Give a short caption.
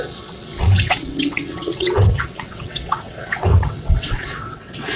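Water from a sink tap splashing unevenly into a ceramic washbasin.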